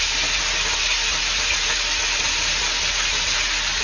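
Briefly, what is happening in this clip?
Chicken pieces and tomatoes frying in hot oil in an aluminium karahi: a steady sizzle.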